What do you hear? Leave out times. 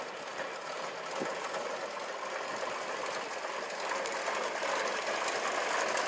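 A train passing on the nearby railway.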